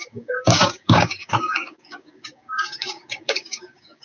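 Trading cards being handled and set down on a table: a run of light clicks and ticks, with two louder taps about a second in.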